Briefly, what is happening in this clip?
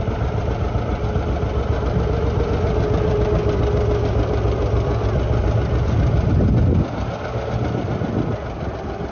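Vehicle engine running at idle, a steady low rumble.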